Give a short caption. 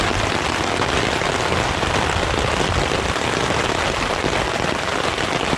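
Steady rain falling on a tent, heard from inside it: rain from a thunderstorm passing overhead.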